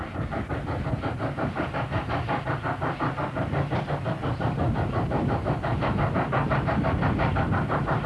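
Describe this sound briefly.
Steam locomotive K160, a Victorian Railways K-class 2-8-0, working a passenger train with a steady, rapid chuffing beat.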